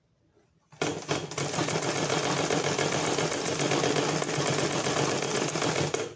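Butterfly sewing machine stitching through layers of gathered net fabric: it starts about a second in, runs as a steady rapid clatter for about five seconds, then gives a couple of short bursts before stopping.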